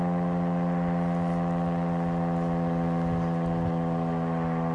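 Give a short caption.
STH-10 outdoor warning siren sounding a steady alert tone, a rich multi-note sound whose pitch sinks slowly throughout while it gradually gets quieter.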